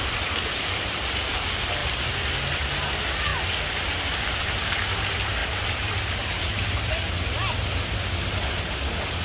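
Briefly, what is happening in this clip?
Water-wall fountain: sheets of water running down tall panels and splashing into a basin, a steady rushing hiss.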